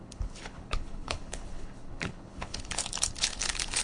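Trading cards handled with light scattered ticks and scrapes, then a foil card pack crinkling more densely as it is handled and opened near the end.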